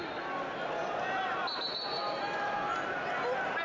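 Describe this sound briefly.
Busy wrestling-tournament arena: many voices calling and shouting at once from coaches and the crowd, with about five short referee whistle blasts from the mats.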